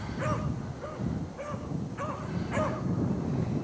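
An old rabbit dog barking in short, repeated yelps, about two a second, as it tracks a rabbit.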